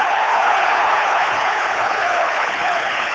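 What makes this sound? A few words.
crowd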